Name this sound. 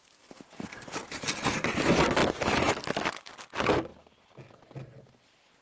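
rustling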